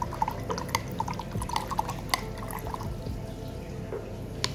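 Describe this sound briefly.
Turkey baster squirting and drawing water in a plastic mug, stirring a coral treatment bath: a run of bubbly gurgles, drips and small splashes.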